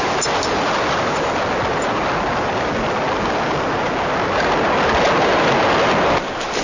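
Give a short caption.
A steady, even rushing hiss, like wind or running water.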